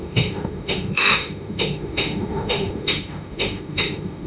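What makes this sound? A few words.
spoon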